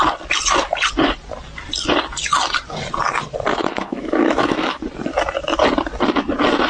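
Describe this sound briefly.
Close-up biting and chewing of frozen green matcha ice: rapid, crisp crunches one after another as hard ice breaks between the teeth.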